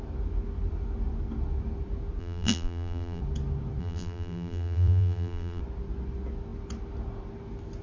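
Steel lock pick working the pins of a brass pin-tumbler lock cylinder under tension: a handful of small metallic clicks, one sharper click about three seconds in, over a faint steady hum.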